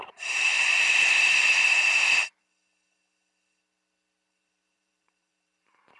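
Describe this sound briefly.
A diver's breathing heard over the dive radio.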